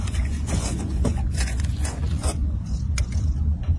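Spinning fishing reel being cranked by hand in short, irregular rasping strokes, over a steady low rumble.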